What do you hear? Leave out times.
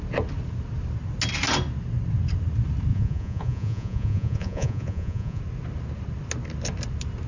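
Scattered metallic clicks and clinks of a battery cable's ring lug and bolt being handled and fitted to a side-post car battery terminal.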